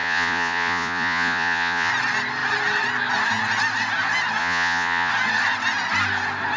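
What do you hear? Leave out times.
A huge mixed flock of snow geese and Ross's geese calling together.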